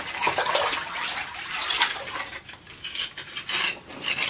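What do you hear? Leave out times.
Long-handled scoop net sweeping and sloshing through shallow water, with small knocks and clinks.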